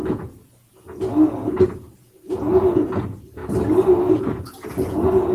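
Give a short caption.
Samsung washing machine running a wash cycle.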